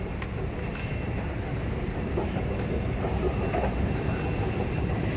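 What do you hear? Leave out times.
Steady low rumble of a London Underground station heard while riding down an escalator, with a faint steady high whine over it.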